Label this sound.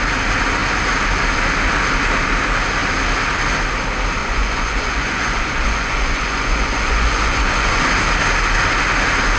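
motorcycle wind noise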